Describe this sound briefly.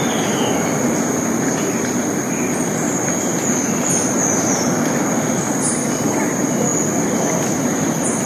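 Rainforest ambience: one insect holds a steady, high-pitched drone throughout, with many short bird chirps scattered over it, all above a constant low rushing noise.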